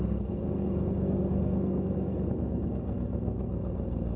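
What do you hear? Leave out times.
Dodge Ram 1500 pickup engine heard through a Thrush glass-pack muffler with a side-exit tip.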